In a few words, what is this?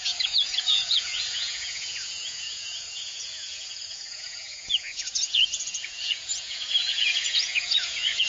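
bird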